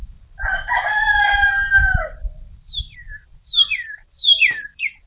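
Rooster crowing once, a long held call that drops in pitch at the end. Several short falling whistled bird calls follow it.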